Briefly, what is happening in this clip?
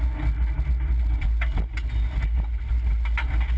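Opel Corsa B rally car's engine heard from inside the cabin at speed on a special stage, revs rising and falling as it is driven hard, over a heavy road and wind rumble, with a few sharp knocks from the car.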